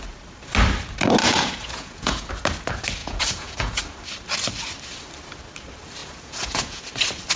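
Knocks and thuds from a person moving about in a bulky mascot costume: a sharp thunk about half a second in, a cluster of louder knocks just after, then scattered lighter taps and steps.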